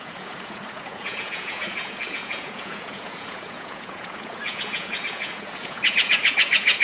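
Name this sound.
wildlife ambience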